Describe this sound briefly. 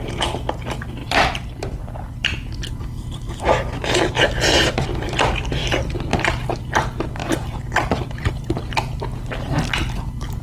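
A person chewing and biting food close to the microphone: irregular wet smacking clicks and short crunches, over a steady low hum.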